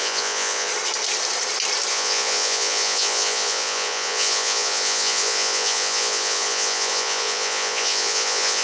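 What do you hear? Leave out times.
Bathroom sink tap running steadily into the basin while a face is rinsed with cupped hands, with a couple of brief splashes.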